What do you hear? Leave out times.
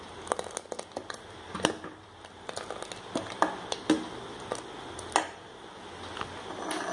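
Metal ladle stirring thick broken-wheat milk payasam in a metal pot.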